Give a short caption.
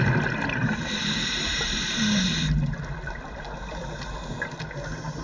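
Scuba diver's regulator breathing underwater, muffled by the camera housing.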